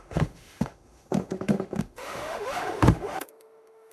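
A few sharp knocks and taps, then a creaking, scraping sound with a heavy thump near its end that cuts off suddenly. A faint steady hum remains.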